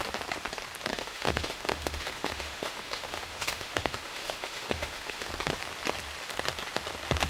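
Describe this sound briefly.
Steady summer rain falling in a forest, with many separate drops striking close by as sharp ticks and occasional low thuds.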